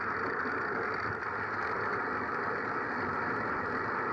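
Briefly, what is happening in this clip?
Steady running noise of a ride along a grassy dirt track, picked up by a camera mounted on the vehicle.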